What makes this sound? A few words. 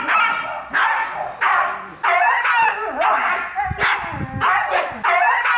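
dog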